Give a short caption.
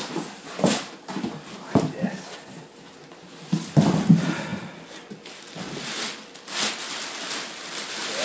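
Cardboard box and plastic bag rustling and knocking as an amplifier head is pulled out of its shipping box.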